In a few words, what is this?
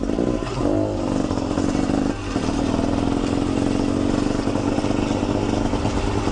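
motorcycle engine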